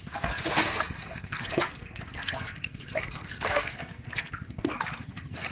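Water sloshing and splashing in an aluminium pot as hands swish through it and handle a caught fish, in irregular splashes.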